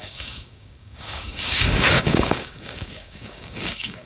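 Cloth and a tape measure being handled on a table: a rustling scrape that swells about one and a half seconds in and peaks around two seconds with a few small clicks, then fades.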